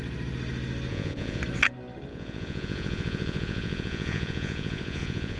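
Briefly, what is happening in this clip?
Kawasaki sport motorcycle engine idling steadily.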